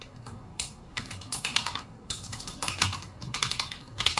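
Typing on a computer keyboard: quick runs of keystrokes in short bursts, starting about half a second in.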